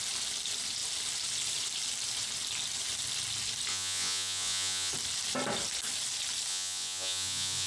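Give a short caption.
Flour-coated chicken wings deep-frying in hot oil in a steel wok: a steady sizzle throughout.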